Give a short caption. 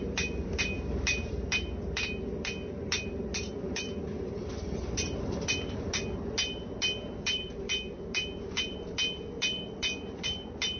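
Hand hammer striking red-hot spring steel on an anvil, forging a straight razor blank.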